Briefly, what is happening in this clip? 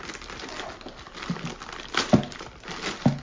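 Thin plastic poly bag crinkling and rustling as it is handled and pulled open, with several sharper crackles along the way.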